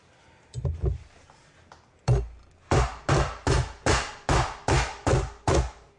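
The bottom of a heavy pan pounding toasted fennel seeds on a cutting board to crush them: a couple of light knocks, one heavy strike, then a steady run of eight strikes, about three a second.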